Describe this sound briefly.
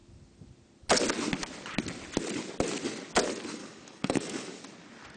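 M16-type rifle fire on a range.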